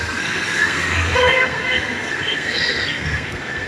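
A motor scooter's small engine running as it rides off across the car park, heard faintly from high above, with low rumble in the first second and a half. Short, faint high-pitched calls come and go in the middle.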